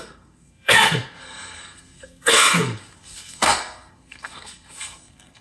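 A man coughing hard, four coughs over about four seconds, the middle three the loudest.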